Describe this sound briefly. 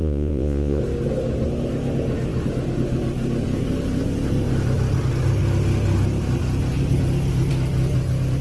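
Car engine idling steadily with all its electrical loads switched on. Its low hum shifts slightly a few times, and there are a few faint clicks.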